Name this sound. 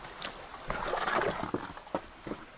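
wading in stream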